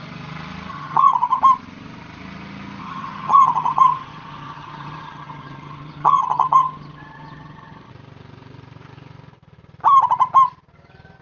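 Zebra dove (perkutut) singing: four short bursts of quick staccato coo notes, a few seconds apart, over a steady low hum. This is the dove's frequent calling that keepers use to lure other perkutut.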